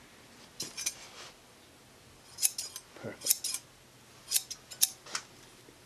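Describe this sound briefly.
Large barber scissors snipping hair, with sharp metallic snips coming in short quick runs and pauses between them.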